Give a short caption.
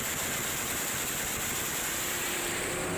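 Drag-racing pickup truck's engine.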